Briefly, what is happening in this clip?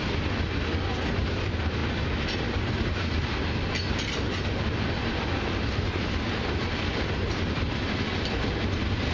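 A long freight train of loaded crude-oil tank cars rolling past at speed: a steady heavy rumble with the wheels clattering over the rails.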